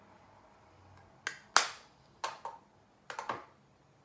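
Six sharp clicks in three close pairs, about a second apart, from makeup things being handled, such as a brush or compact being tapped or set down.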